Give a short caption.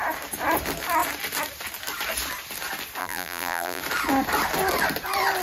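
A litter of young Australian Shepherd puppies whimpering.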